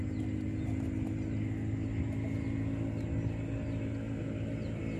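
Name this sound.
engine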